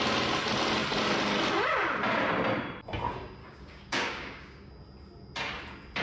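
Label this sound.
impact wrench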